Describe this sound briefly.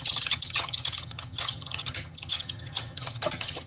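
Pokémon trading card booster pack's foil wrapper being torn open and crinkled by hand.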